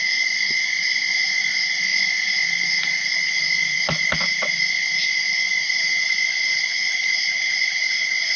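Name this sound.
insects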